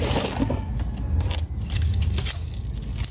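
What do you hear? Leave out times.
Light clinks, rattles and scrapes of metal and cable being handled on a concrete floor, over a low hum that comes and goes.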